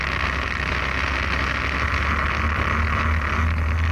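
Fixed-wing UAV's engine and propeller running steadily in cruise flight, heard from a camera on the airframe: an even low hum with a hiss of rushing air over it.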